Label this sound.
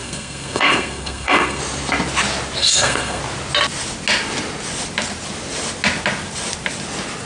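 hand tools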